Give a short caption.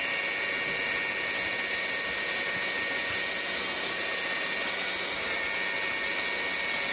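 Handheld electric paddle mixer churning a tub of hemp hurd, lime and water for hempcrete.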